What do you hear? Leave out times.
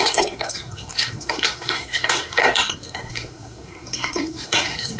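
Plastic spoon stirring powder into water in a plastic bowl: irregular light clicks and scrapes of the spoon against the bowl as the mixture is worked to break up lumps.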